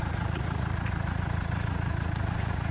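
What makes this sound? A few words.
SUV engine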